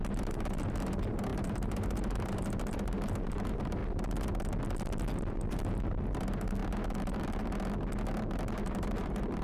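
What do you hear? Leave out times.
Steady wind rush buffeting the microphone of a bike-mounted action camera on a fast road-bike descent.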